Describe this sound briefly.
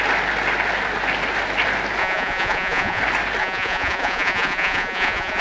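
Audience applauding.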